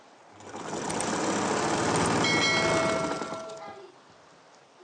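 Black Singer-pattern Butterfly sewing machine, driven by an add-on electric motor, stitching through a thick quilted bedcover. It makes one run of about three seconds that speeds up, whines at its fastest, and slows to a stop.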